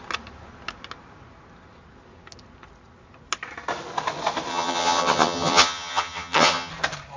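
A few sharp metal clicks of a skate tool working a skateboard truck, then skateboard wheels rolling on concrete, growing louder, ending in one loud hit as the skater slams about six seconds in, with a short vocal cry just after.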